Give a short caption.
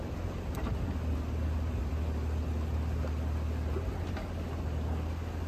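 Bobcat E35 mini excavator's engine running.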